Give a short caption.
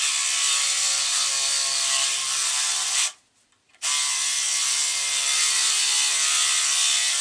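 Electric drill with a 15/32-inch bit boring a hole through the bandsaw's metal access panel.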